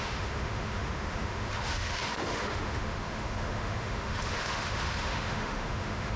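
Water splashing and sloshing in an exhibit pool, in three bursts about two and a half seconds apart, over a steady low rumble.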